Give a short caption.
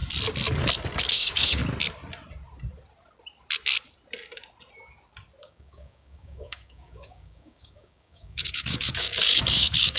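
European goldfinches feeding at close range on sunflower seeds: small clicks and cracks from husks and seeds being handled. Three bursts of rasping rustle break in.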